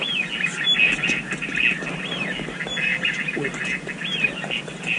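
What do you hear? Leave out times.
A dense, continuous chorus of duck calls, many high chirping whistles overlapping.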